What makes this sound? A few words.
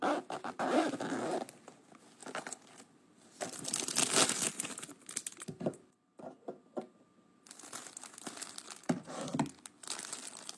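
packaging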